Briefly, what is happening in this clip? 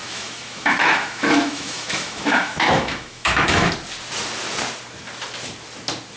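A panelled door being opened and shut, with a scatter of knocks and clicks as it is handled.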